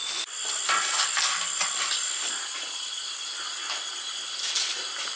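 Steady high-pitched trill of night insects, with scattered light clicks and knocks.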